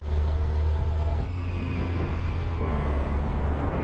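Yamaha Fazer 800 motorcycle under way at a steady speed: the inline-four engine runs evenly beneath a continuous low wind and road rumble on the bike-mounted camera's microphone.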